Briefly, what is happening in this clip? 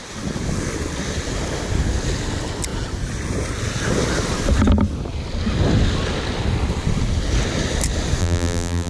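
Small waves washing up and breaking on the beach, the surf swelling and easing, with wind buffeting the microphone.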